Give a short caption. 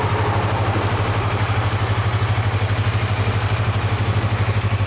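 Yamaha YZF-R25's 250 cc parallel-twin engine on its stock exhaust.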